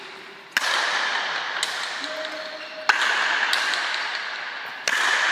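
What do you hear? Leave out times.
Rally of paleta cuir pelota.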